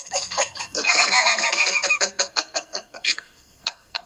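Men laughing: a long peal of laughter that breaks into rapid short pulses, thinning out near the end.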